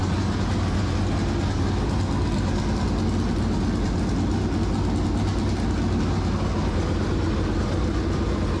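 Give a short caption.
A dirt late model's 465-cubic-inch race V8 runs steadily at idle with an even, unbroken note.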